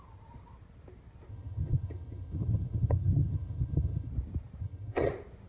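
A coconut being worked open by hand on grassy ground: a dull knock, a run of low thuds, then one sharp, loud crack about four and a half seconds in.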